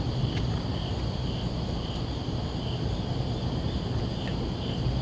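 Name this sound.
insect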